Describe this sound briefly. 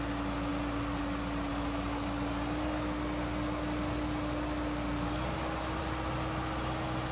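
Sonalika tractor's diesel engine running hard at high revs while the tractor is stuck in deep paddy mud and straining to drive out. Its pitch steps up a few times.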